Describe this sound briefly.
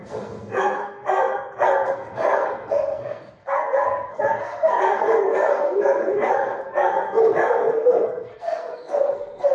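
Several dogs barking almost without pause in a tiled shelter kennel room, their barks and yips overlapping.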